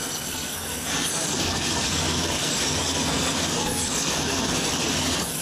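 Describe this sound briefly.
Band sawmill running and cutting through a large log.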